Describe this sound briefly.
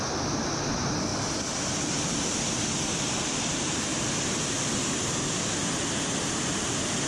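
Rushing water of a small waterfall pouring into a rocky river pool.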